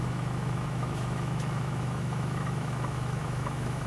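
Steady low hum with a few faint, small ticks over it.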